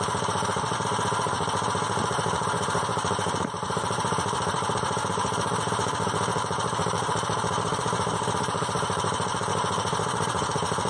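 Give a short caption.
Two-wheel walking tractor's engine running.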